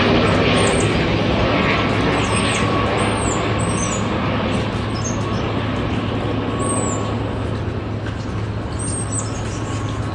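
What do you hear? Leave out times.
Twin-engine FedEx cargo jet passing low overhead on approach to land, landing gear down.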